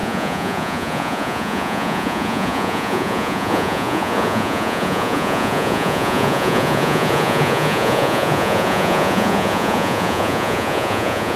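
Steady rush of a mountain stream tumbling over rocks and small cascades, swelling a little louder through the middle.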